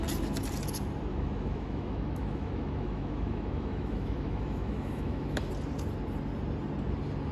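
Steady low rumbling background noise with a single sharp click about five seconds in.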